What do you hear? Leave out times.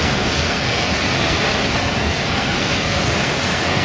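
Steady rush of rough sea and churned water.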